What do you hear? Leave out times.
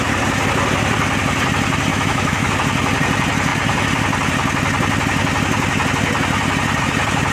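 Homemade band sawmill sawing through a teak log: the band blade cutting steadily while the engine driving the mill runs at an even speed throughout.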